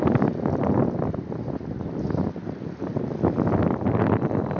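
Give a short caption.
Street noise from road traffic.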